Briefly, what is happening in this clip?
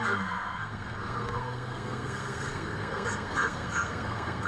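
Drift car engine revving up and down through a slide, its pitch rising and falling again and again as the throttle is worked.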